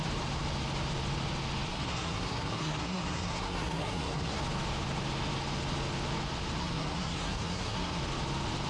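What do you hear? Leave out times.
Helicopter in flight: a loud, steady drone of engine and rotors with a strong low hum that does not change.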